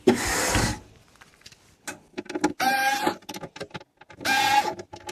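A brief scrape as the cassette deck is slid round on the workbench, then two short whirs of a cordless electric screwdriver, about three and four and a half seconds in, as it backs out the case screws.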